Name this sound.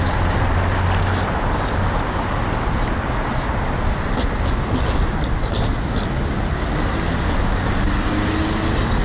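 road traffic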